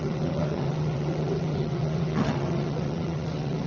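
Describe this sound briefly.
Knocks from steel pallet racking being assembled.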